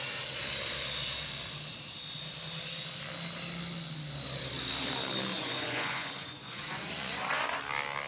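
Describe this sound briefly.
Radio-controlled 3D aerobatic helicopter in flight: the rotors chop rapidly over a steady high whine. The pitch and loudness rise and fall several times as the helicopter swoops and turns.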